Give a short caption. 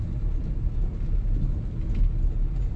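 Car driving on a rough dirt road, heard from inside the cabin: a steady low rumble of tyres and engine, with a few light ticks.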